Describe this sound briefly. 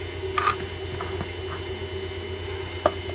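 Wire cutters snipping off a capacitor's lead to make a jumper wire.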